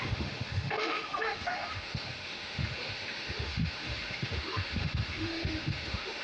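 Steady rush of running and spraying water from a swimming pool's water features, with a brief shout about a second in.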